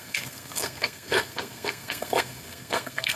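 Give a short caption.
Close-miked eating of fried chicken.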